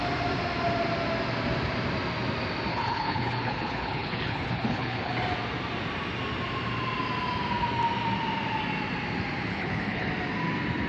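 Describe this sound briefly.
A CPTM series 2070 electric commuter train running past the platform: continuous wheel-and-rail rumble, with several thin whines that slowly drop in pitch as the train slows.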